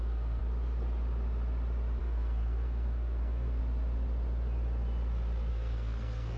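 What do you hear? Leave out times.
An excavator's diesel engine runs steadily.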